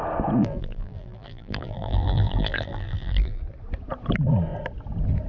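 Water sloshing and gurgling around swimmers, with irregular short splashes.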